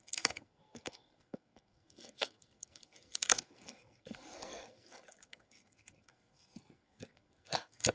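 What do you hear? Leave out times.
Knife cutting and shaving dry wood, trimming a small wooden cup cut from a log round.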